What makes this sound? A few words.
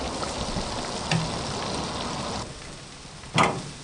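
deep fryer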